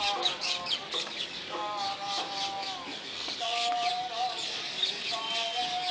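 Indian holy men chanting a prayer for rain: long held notes that bend slightly in pitch, in phrases of about a second. Birds chirp densely and high above the singing.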